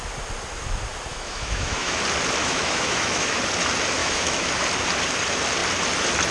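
Low, uneven wind rumble on the microphone, then from about one and a half seconds in it changes abruptly to the steady rush of a shallow, rocky mountain creek.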